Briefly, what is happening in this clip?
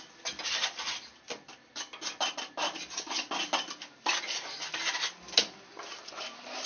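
Small steel trowel scraping and clinking as it scoops mortar from a bucket and spreads it along the top of ceramic skirting tiles: irregular scrapes and sharp clicks, a few longer scraping strokes among them.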